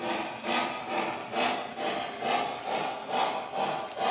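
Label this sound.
model train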